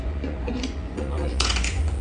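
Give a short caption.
Hand tiling work: a metal trowel scraping and clinking against the adhesive bucket and the tiles, with sharp knocks spread through, over a steady low rumble.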